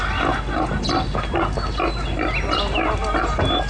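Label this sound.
pig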